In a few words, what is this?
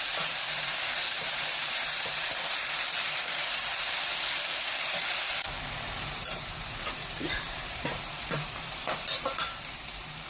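frying food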